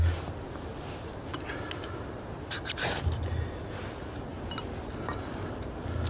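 A knock at the start, then a knife's spine scraped down a ferrocerium rod to throw sparks onto a pile of wood shavings: a few short scrapes and clicks, one longer, harder scrape about two and a half seconds in, and a few light clicks after.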